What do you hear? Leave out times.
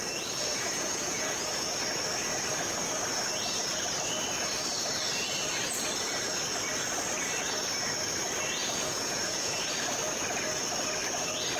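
Jungle-like ambience of insects and animal calls.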